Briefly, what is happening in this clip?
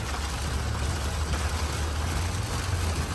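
Heavy rain pelting a pickup truck's roof and windshield, heard from inside the cab as a steady loud hiss over the low rumble of the running engine.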